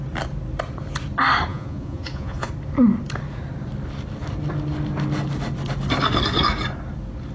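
Close-up eating sounds: a metal fork scraping and clinking on a ceramic plate as it cuts into a burrito, with chewing and scattered small mouth clicks. The plate sounds bunch together about six and a half seconds in.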